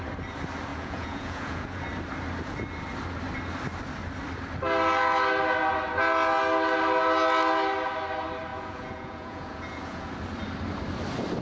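Amtrak locomotive's horn sounding two blasts back to back about four and a half seconds in, over the steady low rumble of the train running on the rails.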